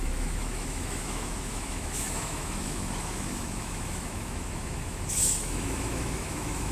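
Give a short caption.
Coach bus (Laksana SR2 HD Prime body) with its diesel engine running as it pulls away: a deep, steady rumble.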